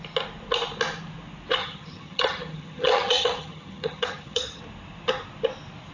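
Metal open-end wrench clicking on the kingpin nut of a Penny skateboard truck as it is tightened in short turns: about fifteen sharp, uneven ticks.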